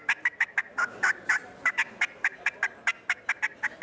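Gooserbat Double Fit latex diaphragm turkey call, mouth-blown, cutting: a rapid run of short, sharp hen-turkey notes at about five or six a second, with a couple of brief pauses.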